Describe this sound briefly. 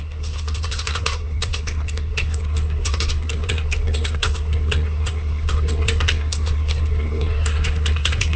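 Fast, continuous typing on a Magic-Refiner mechanical keyboard with clicky blue switches: a dense, unbroken stream of key clicks over a steady low hum.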